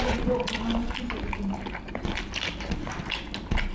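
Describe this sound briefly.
Close-miked chewing, biting and mouth smacks as two people eat chicken and rice with their hands, with many irregular sharp clicks.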